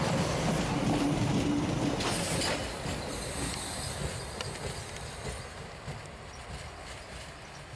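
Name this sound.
diesel train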